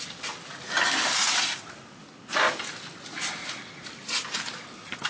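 Fiberglass stepladder being shifted and set down on ground fabric: several scrapes and rustles, with a sharper clatter about two seconds in.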